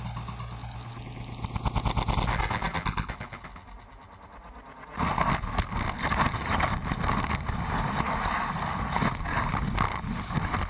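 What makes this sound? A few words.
water rush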